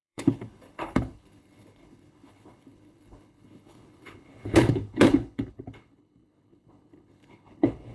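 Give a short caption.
Kitchen clatter: scattered knocks and clanks of cookware and utensils being handled at an electric contact grill, with a faint steady hum between them.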